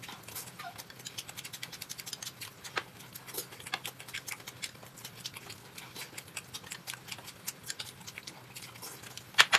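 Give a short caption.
Close-miked eating sounds: a person chewing dumplings, a steady run of small wet clicks and smacks over a faint hum.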